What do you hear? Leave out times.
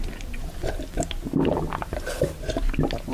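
A man gulping a drink down from a paper cup: a string of irregular swallows and wet mouth clicks.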